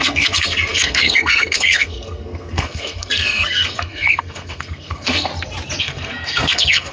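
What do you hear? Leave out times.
A flock of budgerigars chirping and chattering in rapid, dense warbles.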